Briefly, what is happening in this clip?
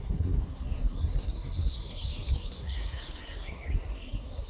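Dawn chorus: many birds singing and chirping at once.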